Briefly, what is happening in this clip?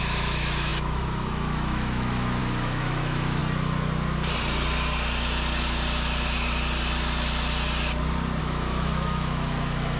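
Petrol pressure washer engine running steadily.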